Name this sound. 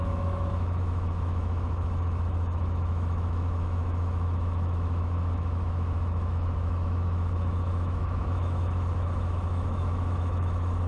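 airplane engine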